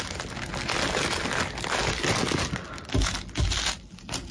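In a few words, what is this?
plastic bags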